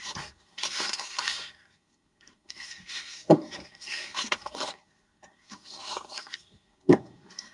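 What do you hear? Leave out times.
A stamp on its stamp block knocking down onto a sheet of art paper on a desk several times, with rustling as the paper sheet is slid and turned on the tabletop between the knocks.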